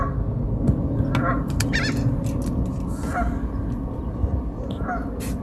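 Geese honking faintly, about five short calls spread over a few seconds, over a low steady rumble, with a few light clicks.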